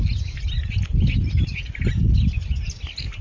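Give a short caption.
Wind gusting against the microphone in irregular low rumbles, with small birds chirping faintly in the background.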